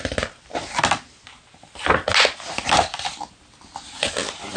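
Pages of a picture book being handled and turned: several short rustles of paper.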